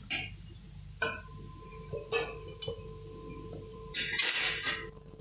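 Perforated steel ladle knocking and clinking against an aluminium kadai and a plate as fried vadais are lifted out of the oil, with a few light taps and a louder clatter about four seconds in.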